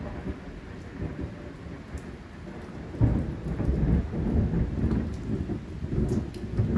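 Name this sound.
rubbing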